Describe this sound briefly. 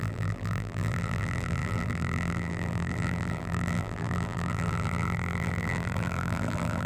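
Swaraj 744 XM tractor's three-cylinder diesel engine running under load as it pulls a fully loaded soil trolley over rough dirt.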